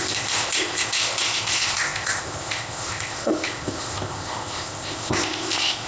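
A felt duster wiping a whiteboard in quick, repeated rubbing strokes, with one sharper knock a little before five and a half seconds in.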